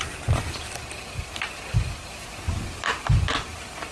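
Plastic Imaginext figures being handled and pressed onto the plastic Batman Command Center playset: several sharp plastic clicks and soft low thumps at irregular intervals.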